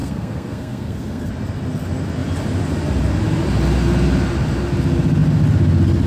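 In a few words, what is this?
vehicle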